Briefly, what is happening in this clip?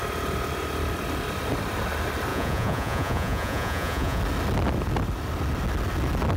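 Suzuki Access 125 scooter's single-cylinder engine accelerating from a pull-away up to riding speed, with heavy wind buffeting on the microphone.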